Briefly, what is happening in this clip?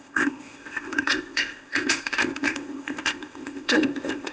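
Irregular light metallic clicks and clinks, some ringing briefly, as a steel axle rod is slid through a painted pressed-steel toy track frame and the stamped steel wheels are fitted onto it.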